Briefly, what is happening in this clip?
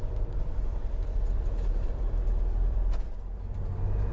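Swift Kon-Tiki motorhome's diesel engine and road noise heard from inside the cab while driving.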